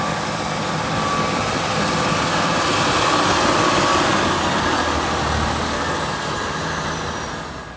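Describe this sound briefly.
New Holland T8 tractor pulling a ripper-bedder through dry soil, its diesel engine under load growing steadily louder as it approaches.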